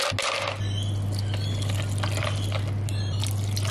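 Ice cubes clattering and clinking as a handful is scooped out of a freezer tray, followed by a steady pour of milk into a plastic blender cup over ice, with a few small clinks.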